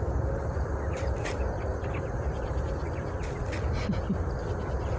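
Field ambience: insects chirping over a steady low rumble, with two short low calls in quick succession about four seconds in.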